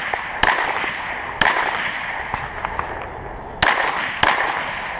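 Four shots from a 9mm Glock pistol, each followed by a short echo: two about a second apart, then a pause of about two seconds and a quick pair.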